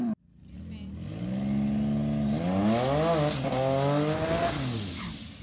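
Turbocharged Honda J32A3 3.2-litre V6, swapped into a Honda S2000, revving. Its pitch climbs and drops twice, then it fades near the end.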